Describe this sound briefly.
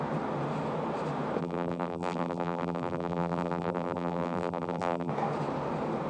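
Steady hiss of room background noise, with a few faint short ticks.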